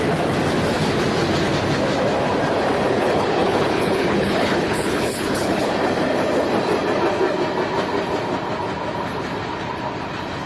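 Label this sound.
freight train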